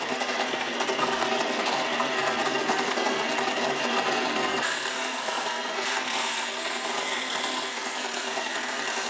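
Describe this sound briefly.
Craftsman belt-and-disc sander motor running steadily, with a rasping hiss that swells several times as the corners of a Lexan polycarbonate sheet are pressed against the sanding disc to round them off.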